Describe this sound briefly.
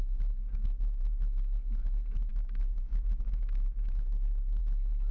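Jeep driving up a rough dirt trail, heard from on board: a steady heavy low rumble with frequent short knocks and rattles as it goes over the bumpy ground.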